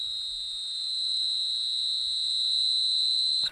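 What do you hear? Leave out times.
Insect buzzing.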